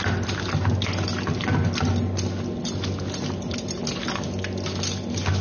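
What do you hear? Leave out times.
Hand mixing raw chicken pieces into a thick yogurt-and-spice marinade in a steel bowl: soft wet squelching with irregular small clicks.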